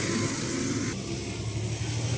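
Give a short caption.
Heavy articulated truck's diesel engine running as the tractor unit and tipper trailer drive by.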